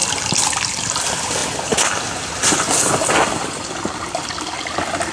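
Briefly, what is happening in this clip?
Shallow creek water trickling over flat rocks, with scattered sharp clicks and scuffs throughout.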